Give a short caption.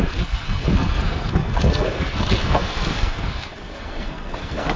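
Wind buffeting the microphone as a rough, gusting rumble, with sea noise around the boat.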